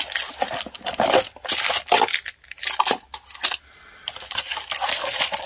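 Crinkling and rustling of plastic wrapping as cards and foil booster packs are handled and pulled from a cardboard box, in irregular spurts.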